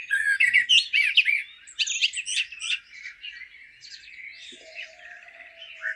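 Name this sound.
songbird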